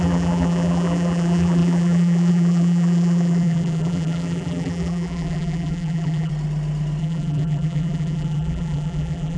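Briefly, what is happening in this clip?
Diesel engine of a large wheel loader running loud as the machine drives carrying a marble block.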